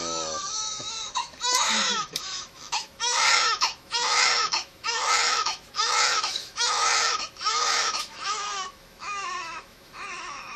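Newborn baby crying: a long wail, then short rhythmic cries about one a second, growing quieter over the last couple of seconds.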